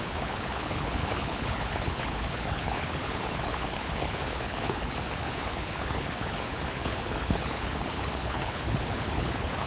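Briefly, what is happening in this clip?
Steady, even hiss of noise with many faint tiny crackles through it, like rain falling.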